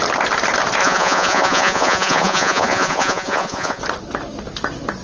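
Audience applauding, the clapping thinning out to a few scattered claps about three and a half seconds in.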